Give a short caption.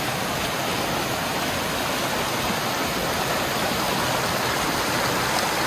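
Waterfall and cascading creek water rushing steadily over rock, growing gradually louder.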